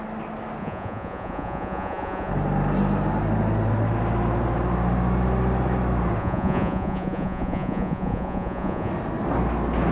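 Dennis Dart SLF bus's diesel engine heard from inside the passenger saloon while the bus is moving. The engine grows louder and works harder from about two and a half seconds in, eases off around seven seconds, then picks up again near the end. A faint high whine rises and falls above it while the engine is working.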